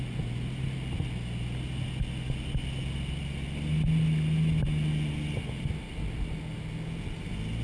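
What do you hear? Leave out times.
A Jeep's engine running at low crawling speed on a rock ledge, revving up and easing off a couple of times as it climbs. Several sharp knocks are scattered through it.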